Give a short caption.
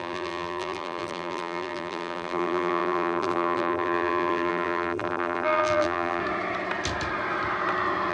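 Sound decoder of a Dapol OO-gauge Class 68 diesel model playing through its speaker.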